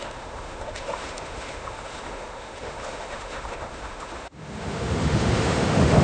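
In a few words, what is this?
rain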